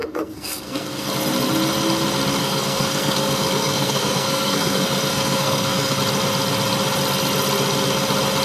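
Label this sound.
lathe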